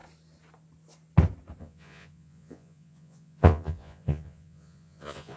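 A black steel-toe Brahma work shoe dropped onto carpet, landing with a thud about one and a half seconds in. Two more thuds follow a couple of seconds later, then a softer rustle near the end.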